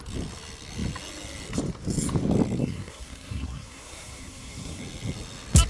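BMX bike riding over concrete: tyre rumble and wind buffeting the camera microphone, rising and falling in waves. A sharp loud knock comes near the end.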